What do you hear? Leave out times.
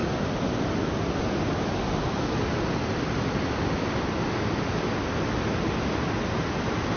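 White-water rapids of a fast river rushing over rocks, making a steady, even sound like white noise.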